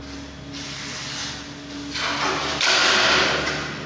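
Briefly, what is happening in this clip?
Laminate board scraping and rubbing as it is handled and fitted by hand.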